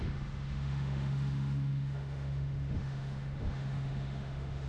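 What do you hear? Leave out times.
Steady low hum of a car driving slowly along snowy streets, with tyre and road noise and a few irregular knocks.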